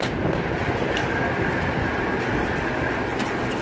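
Steady outdoor background hum with a single sharp knock just after the start.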